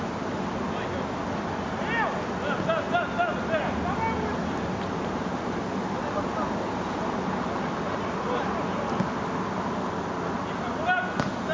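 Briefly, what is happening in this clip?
Players and spectators shouting and calling out during a mini-football match, scattered short shouts over a steady background noise.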